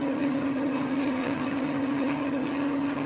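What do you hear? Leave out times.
John Deere combine harvester running in a corn field.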